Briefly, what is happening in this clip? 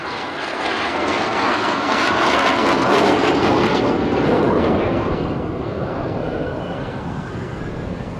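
Single-engine jet aircraft flying a display.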